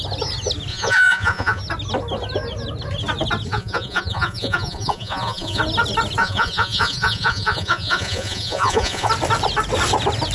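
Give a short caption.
A brood of week-old chicks peeping continuously in a dense, high chorus, with single louder, falling peeps standing out now and then.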